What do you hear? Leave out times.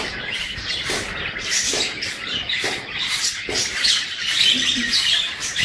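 Many small birds chirping continuously, a dense chorus of short, quick chirps.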